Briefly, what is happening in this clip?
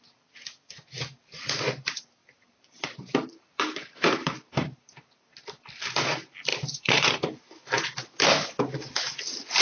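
A sealed hockey card box being slit open with a box cutter and handled: irregular rustling and scraping of its wrapper and cardboard.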